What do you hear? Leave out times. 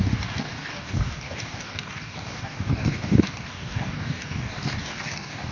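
Wind buffeting the microphone in irregular low gusts, with faint clicks and taps of hands working a fitting on a portable water pump's inlet.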